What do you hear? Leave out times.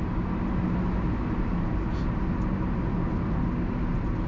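Honda Civic with a 1.8 i-VTEC engine driving steadily: an even, low drone of engine and road noise with no change in revs.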